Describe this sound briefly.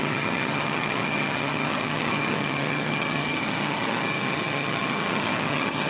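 An engine running steadily.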